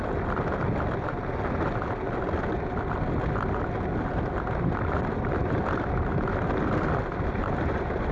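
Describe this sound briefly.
Electric bike riding fast over a washboard gravel road: tyres crunching on gravel, with dense rattling and jolting of the bike.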